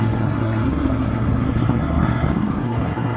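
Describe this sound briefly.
Volvo FH semi-trucks with six-cylinder diesels passing one after another at low speed, engine drone and tyre noise swelling and fading as each goes by. The loudest pass.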